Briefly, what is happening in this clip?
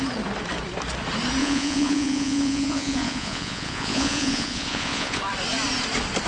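Motorised drum concrete mixer's engine running steadily.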